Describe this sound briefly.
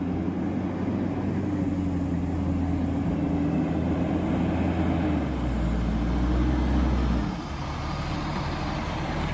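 Diesel engine of an automated side-loader garbage truck running as it pulls up.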